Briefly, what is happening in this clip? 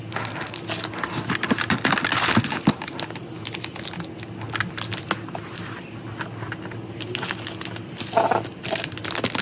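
Thin clear plastic bags crinkling and rustling as hands open them and pull out small plastic figure parts, in irregular bursts with a few sharp clicks.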